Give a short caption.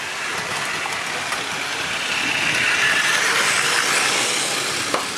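Plarail battery-powered toy trains running on plastic track.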